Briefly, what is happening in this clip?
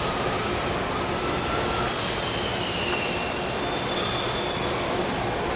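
Power drill driving a screw into the vinyl frame of a multi-unit replacement window at its mull joint.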